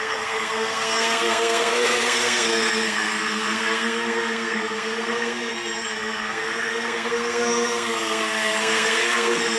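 An RC tricopter's three electric motors and propellers running in flight, a steady hum with a high whine whose pitch wavers slightly as it manoeuvres. It grows louder about two seconds in and again near the end, as it comes closer.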